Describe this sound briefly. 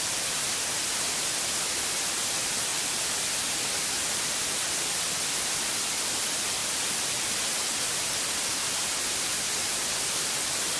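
Steady, even hiss like static, strongest in the high range, unchanging in level, with no distinct events.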